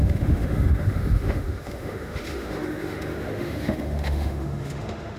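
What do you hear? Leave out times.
Wind rumbling on the microphone in gusts over a low steady hum.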